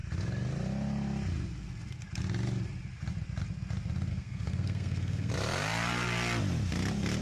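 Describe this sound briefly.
Quad ATV engine revving in repeated bursts, rising and falling as it is driven over rough ground.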